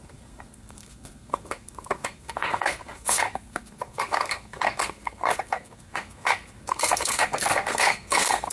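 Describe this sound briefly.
A dog working a puzzle toy.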